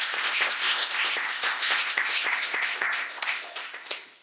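Small audience applauding. The clapping thins out after about three seconds and ends with a few last claps near the end.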